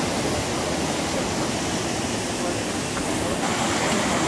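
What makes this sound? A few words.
river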